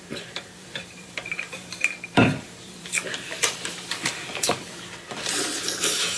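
Seafood boil being peeled and eaten by hand: scattered small clicks and cracks of shell and handling at the table, with one sharp knock about two seconds in, and soft wet eating noise near the end.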